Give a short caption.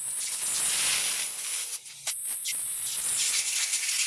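Hissing spray with short breaks while a hydraulic floor jack is being cleaned.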